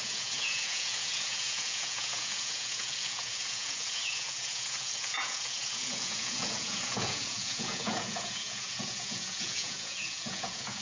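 Galunggong (round scad) fish frying in hot oil in a pan, a steady sizzle, with a few sharp clicks of tongs against the pan, the loudest about five seconds in.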